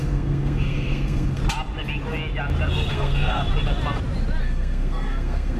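Engine and road noise heard from inside a moving vehicle, steady and loud, with the engine note changing a little under two seconds in. Voices and street sounds come through in the background.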